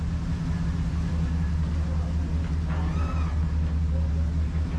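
Steady low drone of a ferry's engines running at the berth. Faint voices are heard briefly about three seconds in.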